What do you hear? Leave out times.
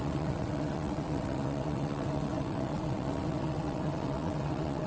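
Bosch Serie 6 WAT28490NL washing machine spinning a load at high speed on its 1400 rpm spin-only programme: a steady motor whine over a drum hum.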